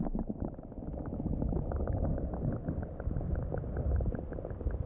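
A splash as a camera plunges into lake water, then muffled underwater gurgling and bubbling with many small clicks and knocks, dull and with the high end cut off.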